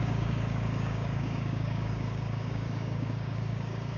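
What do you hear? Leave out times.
Small motorcycle engine running steadily as it pulls away over gravel, slowly fading into the distance.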